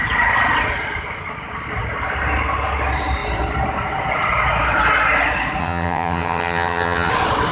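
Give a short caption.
Street ambience under trees.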